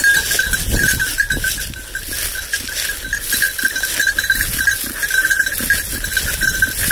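A bird dog's collar bell jingling steadily as the dog moves through the cover, with footsteps and grass and brush swishing against legs.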